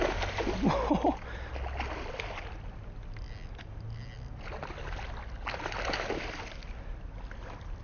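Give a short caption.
A small hooked tarpon splashing and thrashing at the water's surface while being played on rod and reel, the splashes coming in several separate bursts.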